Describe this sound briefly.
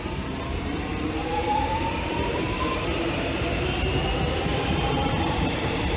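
X'Trapolis electric train pulling away from a station.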